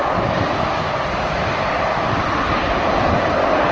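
Boeing 737-300's CFM56-3 turbofan engines running as the jet rolls along the runway: a steady rushing jet noise that grows slightly louder towards the end.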